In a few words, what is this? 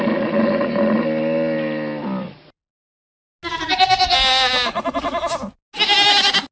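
animal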